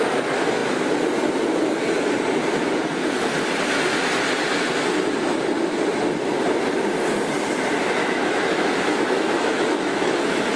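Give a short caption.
Passenger train hauled by an EP07 electric locomotive rolling past close by, its carriages' wheels running on the rails with a steady, unbroken noise.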